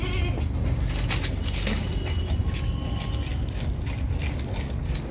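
Goat bleating faintly over a steady low rumble.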